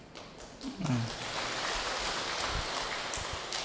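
Audience applause, starting about a second in just after a brief spoken "à" and continuing steadily.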